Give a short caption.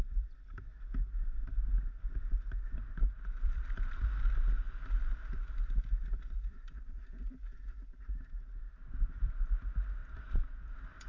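Wind buffeting on a GoPro camera during a fast downhill mountain-bike descent, a continuous gusty rumble that rises and falls with speed. Tyres rumble over dirt and gravel, and the Giant Glory downhill bike knocks and rattles over the bumps of the trail.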